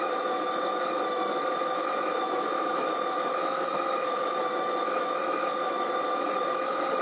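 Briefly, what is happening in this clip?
Built-in conical burr grinder of a Breville Barista Express grinding coffee beans into the portafilter: a steady motor whine with several pitched tones over a grinding hiss.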